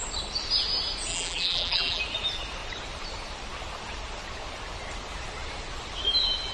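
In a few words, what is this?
bird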